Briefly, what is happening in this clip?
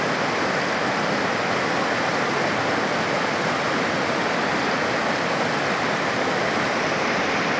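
Fast-flowing shallow stream rushing over stones, a steady, even rush of water.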